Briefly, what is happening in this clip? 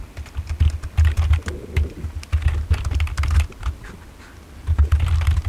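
Typing on a computer keyboard.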